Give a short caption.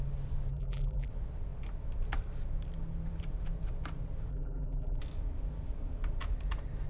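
Irregular small clicks and taps of a pentalobe screwdriver and tiny screws on a MacBook Air's aluminium bottom case as the side screws are taken out and handled, over a low steady hum.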